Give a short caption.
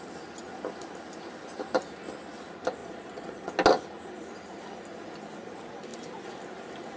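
Someone eating fried chicken and rice by hand from a wooden plate. Fingers click and rustle against the crispy food and the plate.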